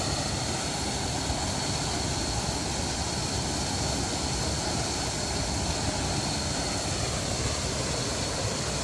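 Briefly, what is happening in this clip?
Steady, loud rush of falling water, such as a spring-fed waterfall or cascade pouring down, with a thin steady high tone over it.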